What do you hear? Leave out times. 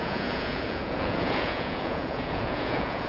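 Freight train of loaded centerbeam flatcars rolling past close by: a steady, loud noise of steel wheels running on the rails.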